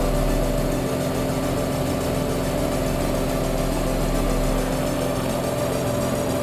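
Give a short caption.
Engine and propeller of a small single-engine high-wing plane droning steadily in flight, with wind rushing past the open jump door.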